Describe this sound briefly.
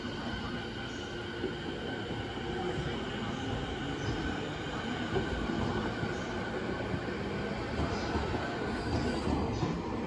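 JR East 209 series electric train cars running slowly past at close range.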